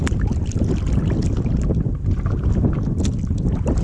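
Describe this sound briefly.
Wind buffeting the microphone of a camera mounted low on a kayak, a steady low rush, with water lapping and slapping against the kayak's hull in many small irregular splashes.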